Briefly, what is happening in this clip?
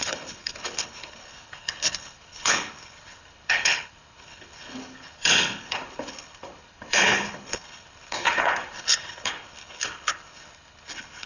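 Sporadic sharp clicks, clinks and light scrapes of small metal and plastic parts as a model car is taken apart by hand, with a small screwdriver prying at the body, and quiet gaps between them.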